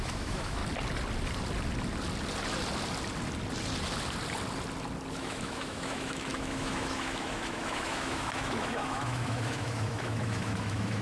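Wind noise on the microphone over open river water, with a steady distant motor drone coming in partway through and a deeper hum joining about eight and a half seconds in.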